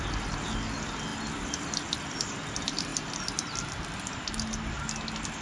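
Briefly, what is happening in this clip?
Water trickling and dripping out of the cleared drain holes in a Mercedes Sprinter van's rear sill: a steady trickle with scattered small drips. The sill was full of trapped water behind blocked drain holes.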